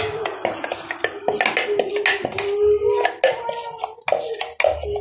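Utensils clinking and knocking irregularly against a metal cooking pot as sauce is stirred and poured, over a steady hum.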